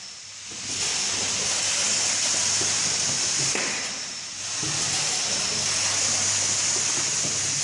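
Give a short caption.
Automatic carton erecting and bottom-sealing machine running through its cycle: a loud, steady pneumatic hiss over a low electrical hum.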